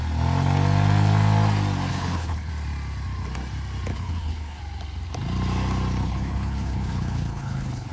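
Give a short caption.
Motorcycle engine revving in repeated surges, its pitch rising and falling again and again as the throttle is worked on a slippery, muddy trail.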